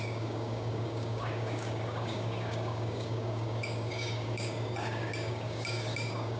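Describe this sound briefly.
Spoon and fork clinking and scraping on a plate while eating, many small sharp clicks at irregular intervals, over a steady low hum.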